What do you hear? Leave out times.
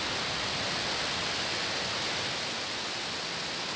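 Falcon 9's first stage lifting off on its nine Merlin engines: a loud, steady roar of rocket exhaust.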